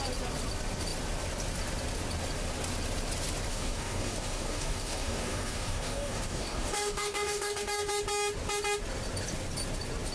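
Steady low road and engine rumble of a moving vehicle, heard from inside it. About seven seconds in, a vehicle horn sounds: one long blast of about a second and a half, then a short second blast.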